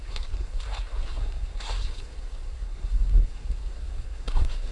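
Water splashing and sloshing at the surface beside a small boat, in several short bursts, over a steady low rumble.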